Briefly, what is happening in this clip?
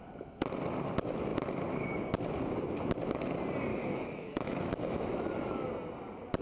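Fireworks display going off close by.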